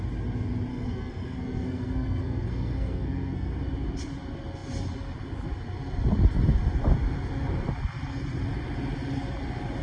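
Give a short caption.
Caltrain diesel locomotive approaching the station.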